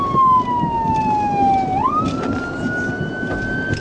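Police car siren on a slow wail: one long falling tone, then a quick rise about two seconds in that climbs on slowly before it cuts off at the end. Road and engine noise run underneath.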